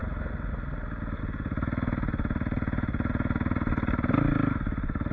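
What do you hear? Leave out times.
Suzuki RM-Z450 four-stroke single-cylinder dirt bike engine being ridden, revving up and dropping back over and over, with clatter from the bike.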